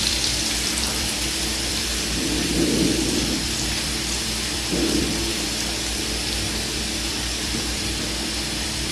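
Breaded banana-peel strips frying in very hot oil in a frying pan: a steady sizzle.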